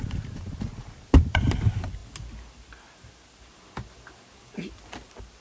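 Handling noise right at the microphone: rubbing and rustling with a sharp click about a second in and a few smaller clicks, then scattered faint ticks.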